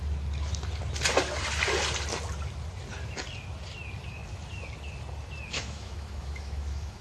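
A magnet-fishing magnet splashing into the canal once, about a second in. Then a bird gives a run of about six short, falling chirps.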